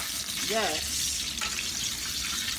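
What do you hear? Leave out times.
Breaded salmon fillets frying in hot grease in a pan, a steady sizzle, as they are turned with a wooden spatula.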